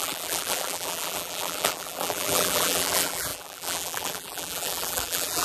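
Tissue paper rustling and crinkling steadily as it is handled and pulled open to unwrap a crocheted toy, with a few sharper crackles.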